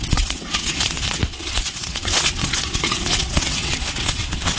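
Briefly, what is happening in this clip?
Mustard and coriander seeds crackling and popping as they dry-roast on a hot iron tawa, with a metal spatula scraping them around the griddle. It is a dense, irregular run of small clicks.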